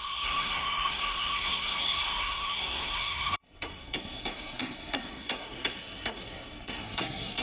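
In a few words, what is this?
hammer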